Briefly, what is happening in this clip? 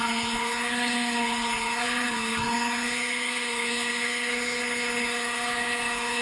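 Turbocharged Arctic Cat M1000 snowmobile's two-stroke twin engine held at steady high revs under load while climbing a powder slope.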